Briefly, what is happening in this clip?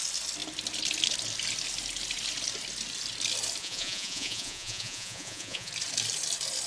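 Kitchen tap running into a stainless steel sink, the water splashing over gloved hands as they rinse soap suds off a piece of metal.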